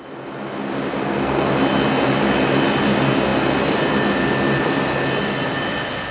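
Twin-engine turboprop airliner's engines running: fades up from silence over the first second or so into a steady, loud propeller drone with a high turbine whine on top.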